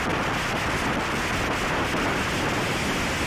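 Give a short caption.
Loud, steady wind rushing over the microphone, mixed with road noise, from a vehicle travelling at highway speed.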